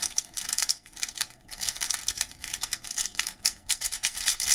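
A YuXin HuangLong M magnetic 3x3 speedcube being turned quickly by hand: a rapid, irregular run of plastic clicks and clacks as its layers turn, with a light magnetic click on each turn.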